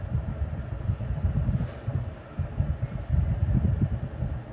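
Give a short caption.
A loud, steady low rumble of background noise, uneven in the lowest range, with a fainter hiss above it.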